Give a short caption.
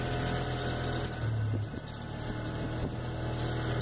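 Off-road vehicle engine running steadily while driving over sandy tracks.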